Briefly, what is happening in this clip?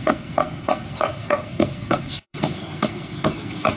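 Wooden pestle pounding curry paste in a wooden mortar.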